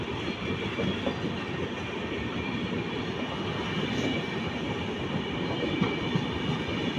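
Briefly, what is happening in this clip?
Passenger train coaches running past at speed: a steady rush of steel wheels on the rails, with a few sharp knocks and a thin high ringing above it.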